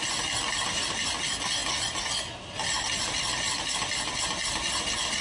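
Metal wire whisk stirring a thick, thickening ube halaya mixture in a stainless steel pan, with quick repeated strokes against the pan and a brief pause a little past two seconds in.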